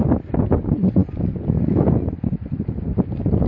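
Wind buffeting the microphone, an uneven low rumble that rises and falls in quick gusts.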